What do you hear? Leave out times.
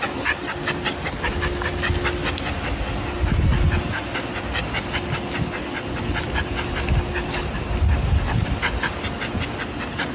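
Golden retriever puppy panting steadily as it trots on the leash.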